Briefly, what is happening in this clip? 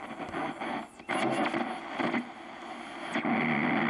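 Sony SRF-59 pocket radio's small speaker playing broadcast voices while it is tuned, the stations cutting in and out with brief gaps, static and a few gliding whistles between them. This is typical of AM reception, which the owner says comes in very well on this set.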